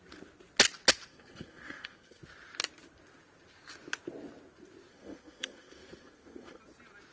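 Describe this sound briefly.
Scattered airsoft gunfire: single sharp cracks and clicks at irregular intervals.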